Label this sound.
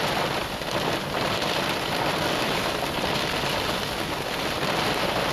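rain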